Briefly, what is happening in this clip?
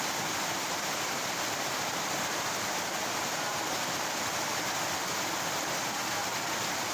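Small waterfall and rocky mountain stream rushing steadily, loud and close.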